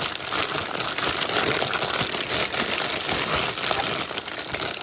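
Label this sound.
plastic bag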